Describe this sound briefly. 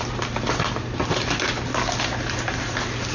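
Paper mailing envelope being torn open and handled.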